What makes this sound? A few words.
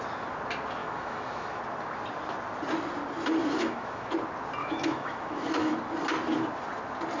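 metal frame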